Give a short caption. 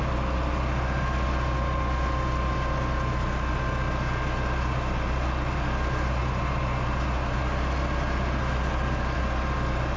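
Universal U650 tractor's four-cylinder diesel engine running at steady revs.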